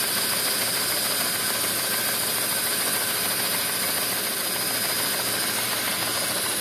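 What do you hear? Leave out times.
LEGO four-cylinder overhead-cam vacuum engine running steadily, driven by the suction of a vacuum cleaner. The vacuum's steady hiss and motor whine carry through, along with the mechanical knocking and rattle of the plastic engine.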